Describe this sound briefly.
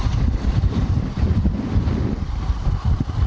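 Ride noise on a motorcycle: a loud, continuous low rumble of wind buffeting the rider's microphone, mixed with the bike's engine and tyre noise.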